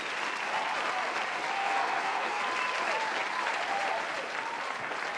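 A crowd of guests clapping steadily, with voices calling out over the applause, as the bride garlands the groom.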